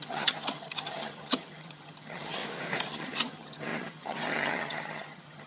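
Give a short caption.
Jacket fabric rubbing on a chest-mounted GoPro's microphone, a swishing that swells and fades in irregular waves, with small clicks and knocks as the generator's plastic side cover and wiring are handled.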